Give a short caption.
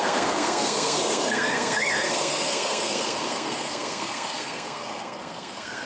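Birds chirping in short, repeated calls.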